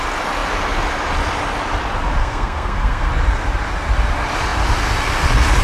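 Steady outdoor ambient noise: a low rumble with a hiss over it, growing slightly louder near the end.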